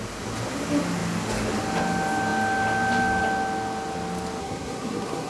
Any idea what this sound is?
Soundscapes > Urban
aeolian harp 20250906 1614
Part of my "Aeolian Harp" pack. An interior domestic soundscape, with an aeolian harp playing in the wind. The aeolian harp sits in a windowsill with the breeze coming in through the window. The aeolian harp is a prototype that I have made. It's constructed of maple plywood and mahogany, and has nylon strings tuned in unison to G3. This has been edited, with various cuts crossfaded due to wind noise that I had not accounted for. Featuring:
wind in trees outside, rustling bushes and leaves
sounds of human activity inside and outside, including shuffling of drawing pencils in a case
metallic chimes being rattled inside
a dog walker, barking dog, pedestrians passing engaged in conversation
a far-off siren
passing cars
Recorder: Sony PCM-D50, 90-degree mic pattern, no wind sleeve.
aeolian, aeolian-harp, wind-harp